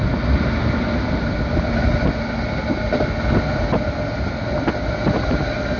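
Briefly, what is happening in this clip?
Keikyu 1500 series chopper-controlled electric train at about 90–100 km/h, heard from on board: running noise with the steady hum of the chopper control while under power.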